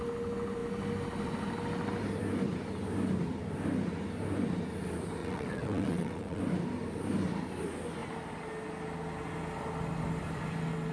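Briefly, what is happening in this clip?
A train passing at speed.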